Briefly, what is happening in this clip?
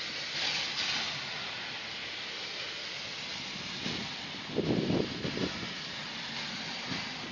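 Road traffic on slushy, snow-covered streets: a continuous tyre hiss that swells and fades as vehicles pass.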